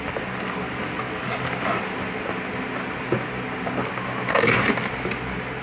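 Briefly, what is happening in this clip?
A cardboard box and the plastic bag around a subwoofer being handled: scattered knocks and taps.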